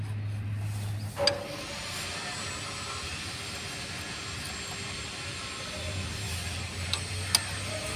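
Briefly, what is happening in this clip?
Metal clicks and clinks of a spanner working the release-lever adjusting nuts on an ACE hydra crane's clutch pressure plate.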